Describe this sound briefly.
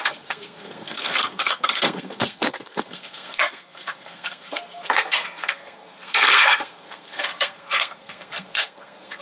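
White PVC pipe fittings and pipe knocking and clattering on a wooden workbench as they are picked up and set down, in many irregular sharp clicks and knocks.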